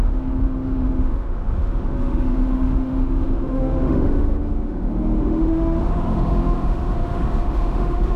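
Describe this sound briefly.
Corvette V8 heard from inside the cabin at track speed, pulling hard with its pitch climbing.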